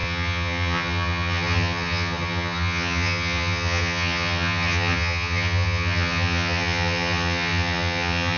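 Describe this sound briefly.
Racing kart engine heard on board.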